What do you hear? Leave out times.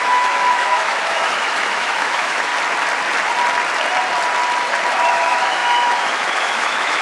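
Large concert-hall audience applauding.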